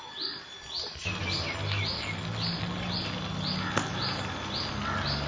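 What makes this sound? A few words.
bird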